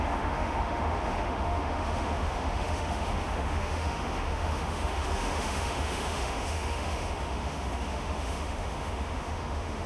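Steady road noise of a car driving: tyre rumble with a deep low drone, even throughout.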